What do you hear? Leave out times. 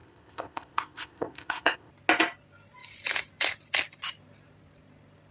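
Metal spoon clinking and scraping against a ceramic bowl while stirring tomato sauce.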